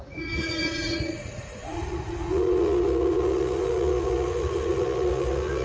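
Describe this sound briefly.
Steam whistle of the SL Ginga's C58 steam locomotive.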